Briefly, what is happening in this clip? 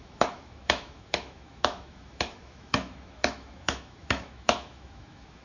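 A Bengal cat batting with its front paws at a person's raised hand, each hit a sharp tap or slap.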